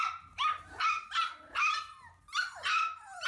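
Puppy barking: a run of about eight sharp, high-pitched barks, roughly two a second.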